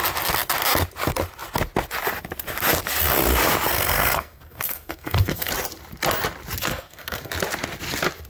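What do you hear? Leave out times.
Stiff plastic blister packaging of a ratchet and socket set being cut and torn open.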